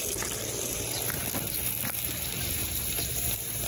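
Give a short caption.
Water being poured out, splashing over stone bricks and running onto the dirt ground.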